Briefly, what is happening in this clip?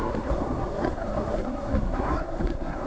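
Silence.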